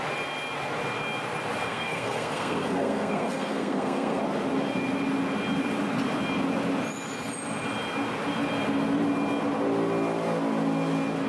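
700 kW Ricardo diesel generator set running with a loud, steady engine noise. A faint high whine comes and goes, and a lower hum grows stronger about two and a half seconds in.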